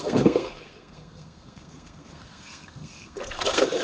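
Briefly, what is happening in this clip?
A hooked fish splashing in the water at the landing net, in two bursts.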